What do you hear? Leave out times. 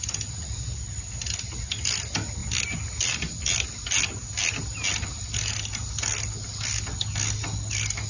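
Hand ratchet wrench with a socket clicking as a bolt is turned into the tractor's rear housing. The clicks come in quick back-and-forth strokes, in short runs separated by pauses.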